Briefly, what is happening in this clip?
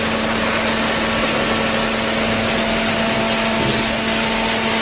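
Steady machinery running noise.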